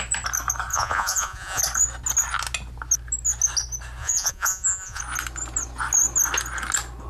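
Steel ball bearings rolling and clicking inside a handcrafted wooden puzzle box as it is tilted and turned. A fast run of clicks comes near the start, then scattered bright metallic clicks and pings with a rolling rattle between them, as a ball is lifted and drops back down inside.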